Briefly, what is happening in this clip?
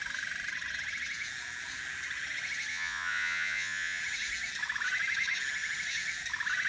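A steady, high-pitched chorus of calling animals at dusk.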